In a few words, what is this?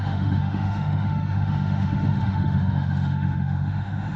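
tractor engine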